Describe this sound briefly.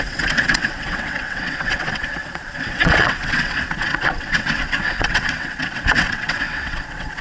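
Wheeled dryland dog-sled rig rolling fast over a dirt trail: a steady rattle and rumble of wheels and frame.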